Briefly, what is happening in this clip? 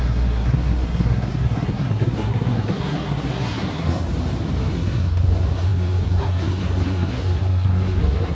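Loud road traffic with a heavy truck passing close, a low engine drone under a rushing noise.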